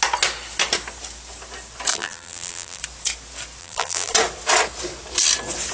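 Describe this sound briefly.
Ryobi 18V 1/2-inch cordless impact wrench on a suspension fastener: two short bursts.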